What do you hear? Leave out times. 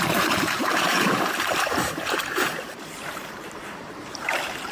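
River water splashing and sloshing as a person thrashes and swims through it, in bursts with quieter stretches between and a few short sharp slaps of water.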